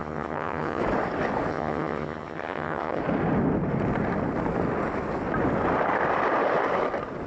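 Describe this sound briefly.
Skis carving and scraping over groomed snow, with wind on the microphone.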